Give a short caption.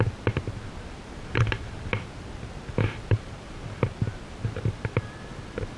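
Irregular sharp clicks and soft low thumps, unevenly spaced, from a hand-held camera being carried at a walk: handling noise and footfalls.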